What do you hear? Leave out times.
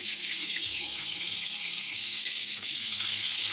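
Water spraying steadily from a garden hose nozzle into a plastic bucket half full of chicken feed, filling it to cover the feed with water.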